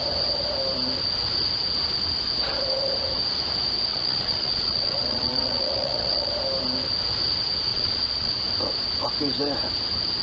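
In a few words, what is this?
animal call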